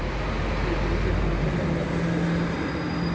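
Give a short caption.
City bus engine running in street traffic beside the pavement.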